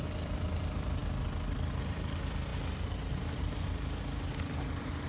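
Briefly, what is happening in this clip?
A boat's engine running with a steady low rumble.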